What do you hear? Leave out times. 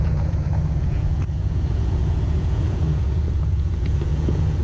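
Jeep running on an off-road trail.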